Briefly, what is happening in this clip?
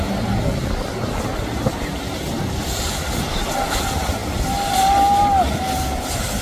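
Motorboat engine running under way, with the rush of water off the hull and wind.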